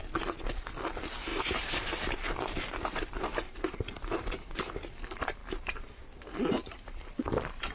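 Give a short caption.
Close-miked eating sounds: a person biting into and chewing a golden, bun-like piece of food, with a dense run of small wet mouth clicks.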